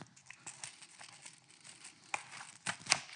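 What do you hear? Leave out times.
Plastic packaging crinkling and rustling as a leather magazine carrier is handled, with a few sharp clicks.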